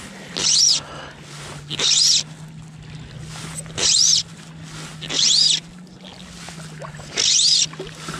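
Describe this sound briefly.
Fly line being retrieved in seven short, regular pulls, each a brief high-pitched zip.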